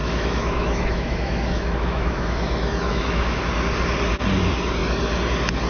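A steady, unbroken engine drone with a low hum, with one short knock about four seconds in.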